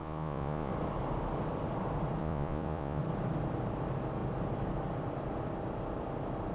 this is a dark and infrequently visited narrow corner, between houses and the railroad embankment. an aircon ventilator is slightly moving, another train passes.
Cologne, Germany, December 2012